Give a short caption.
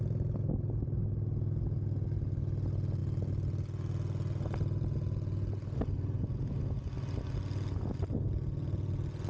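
Motorcycles on the move, heard from on the bike.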